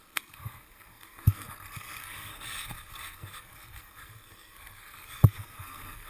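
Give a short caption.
Snowboard sliding over packed snow.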